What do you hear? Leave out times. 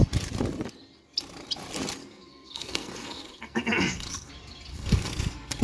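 Rustling and bumping from handling a wire cage and clay nest pot.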